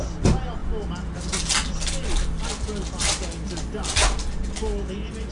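Trading cards being slid and flicked against each other as a pack is sorted by hand: several short, crisp swishes about a second apart.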